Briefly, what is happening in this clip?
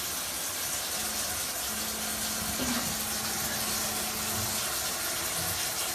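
Kitchen tap running steadily into a sink, an even continuous rush of water.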